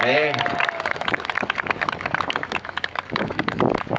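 Audience applauding as a performance ends, with a voice calling out briefly just before the clapping builds.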